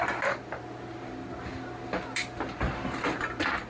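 A series of separate knocks and clatters: metal cans set down on a kitchen counter and a utensil drawer pulled open, its contents rattling. The loudest knock comes a little over three and a half seconds in.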